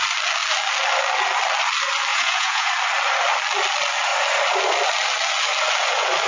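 Steady hissing rush of wind and road noise from a vehicle travelling along a paved road. It sounds thin, with no low engine rumble.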